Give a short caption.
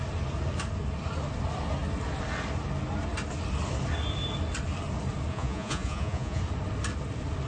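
Street ambience.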